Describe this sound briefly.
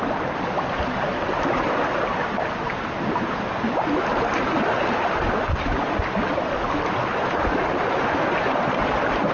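Small waves on a nearly calm sea lapping faintly against shoreline rocks.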